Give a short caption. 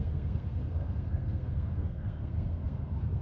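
Motorcycle engines running among the gathered bikes: a dense, steady low rumble with faint voices under it.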